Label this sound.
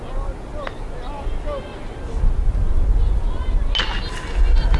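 baseball bat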